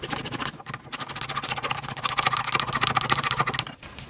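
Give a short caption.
A single-edge razor blade scraping old red finish and grime off a horn-shaped wooden plane handle.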